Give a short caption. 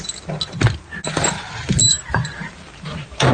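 Light knocks, taps and clatter of a treated-pine fascia board being handled and pushed up into place against the veranda framing.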